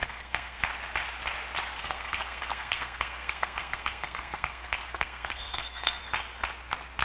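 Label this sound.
applause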